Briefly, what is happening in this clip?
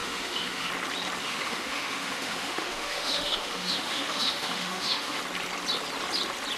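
Water trickling and running steadily.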